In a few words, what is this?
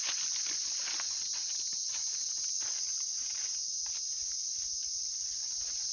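insects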